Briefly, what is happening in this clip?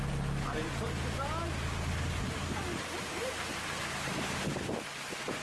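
Narrowboat's diesel engine running with a steady low hum under a constant rushing of water in the lock chamber.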